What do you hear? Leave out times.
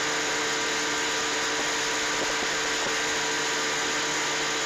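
Boat motor of a small metal boat running steadily at speed, with water rushing past the hull.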